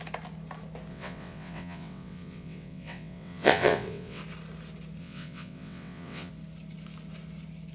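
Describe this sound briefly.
Paper tissue rustling and crinkling as it is twisted and rubbed against a plastic portable CD player.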